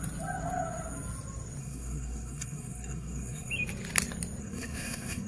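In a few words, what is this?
bird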